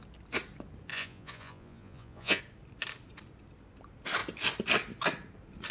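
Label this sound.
snail sucking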